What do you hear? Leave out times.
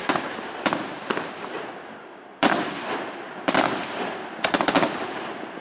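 Aerial firework shells bursting one after another.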